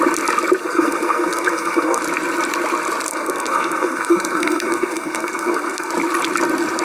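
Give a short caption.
Underwater sound picked up by a camera filming beneath the surface.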